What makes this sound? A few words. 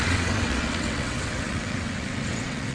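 traffic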